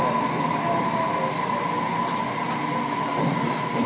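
JR Kyushu 815 series electric train running, heard from inside its rear cab: a steady running noise with a steady high hum and a few light clicks.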